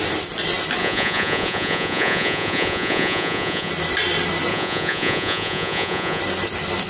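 Sliced carrots and onions sizzling in oil in an aluminium pan, stirred with a wooden spatula that knocks and scrapes lightly against the pan; a steady hiss.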